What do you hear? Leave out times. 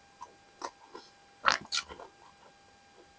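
Close-miked mouth sounds of a person chewing soft, tender stewed meat of nihari.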